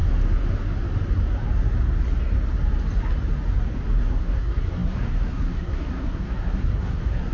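City street ambience with a steady low rumble and no single sound standing out.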